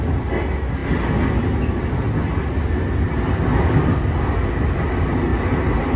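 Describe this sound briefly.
Inside a JR East E233-0 series electric commuter train running on jointed rail: a steady low rumble with the wheels clacking over rail joints now and then.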